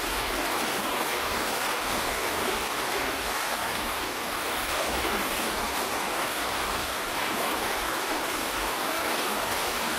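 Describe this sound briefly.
Flowing stream water: a steady, even rushing.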